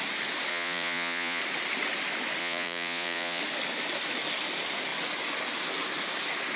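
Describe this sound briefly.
Small waterfall and the stream below it cascading over rocks: a steady, unbroken rush of falling and running water.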